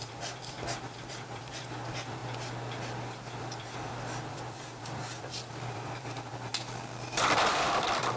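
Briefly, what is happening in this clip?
Felt-tip markers scratching across paper, with scattered taps and clicks of pen handling, over a steady low hum.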